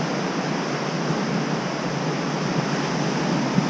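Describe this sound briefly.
Steady wash of surf, waves breaking over a rocky shelf and onto the sand.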